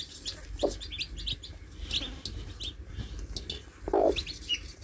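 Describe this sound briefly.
Newly hatched chicks peeping.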